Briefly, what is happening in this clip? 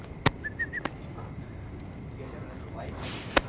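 Footsteps on a concrete walkway.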